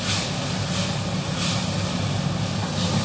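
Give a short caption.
Snap peas and Chinese sausage sizzling in a hot wok while a metal spatula stirs and scrapes against the pan, over a steady low hum of a kitchen range hood fan.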